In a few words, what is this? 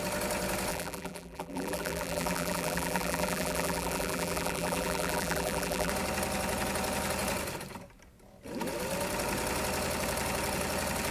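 sewing machine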